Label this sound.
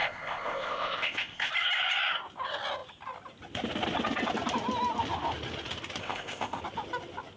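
chicken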